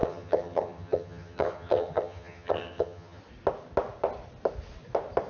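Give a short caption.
Chalk tapping and scraping on a blackboard while figures are written.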